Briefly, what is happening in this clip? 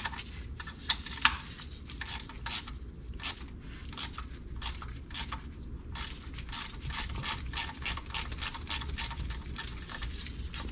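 Hand ratchet clicking in short, uneven runs while a 10 mm fastener is worked loose by the starter, with metal tapping and scraping. A steady low hum runs underneath.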